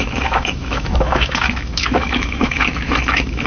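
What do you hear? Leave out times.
Close-miked eating of cold buckwheat noodles in broth.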